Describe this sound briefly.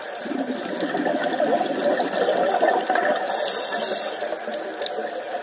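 Scuba diver breathing through a regulator underwater: a short hiss of each inhale.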